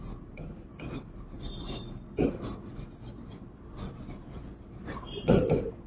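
A pen scratching across a writing board in many short strokes as words are handwritten, with two louder strokes about two and a half and five and a half seconds in.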